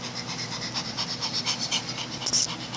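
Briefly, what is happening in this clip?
A Pomeranian panting rapidly right at the microphone, in quick, even breaths.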